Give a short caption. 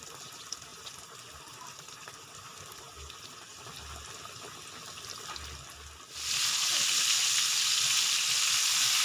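Flour-coated pork chops deep-frying in hot oil in a wok: a steady sizzle and bubbling.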